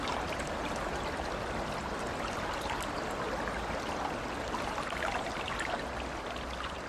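Shallow river water running over a riffle: a steady rush of current with scattered small splashes and trickles.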